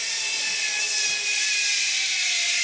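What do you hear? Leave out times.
Zipline trolley running along the steel cable as a rider comes in, a steady whine of several tones that grows louder while its pitch slowly falls.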